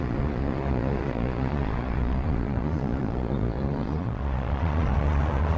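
Steady low outdoor background rumble, with no distinct events.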